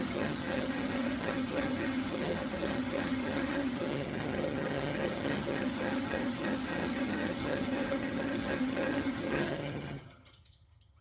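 1987 Kawasaki X2's two-stroke twin running out of the water on a garden-hose flush, its pitch wavering up and down a little, then shut off about ten seconds in. A faint trickle of cooling water follows.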